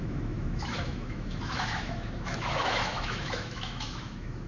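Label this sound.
water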